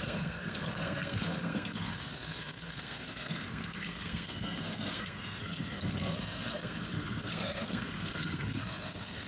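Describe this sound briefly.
Kitchen tap running into a stainless steel sink, the water splashing over fish fillets as they are rinsed by hand, its sound shifting as the hands move through the stream.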